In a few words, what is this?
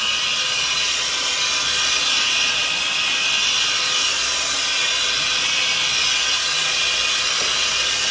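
vacuum cleaner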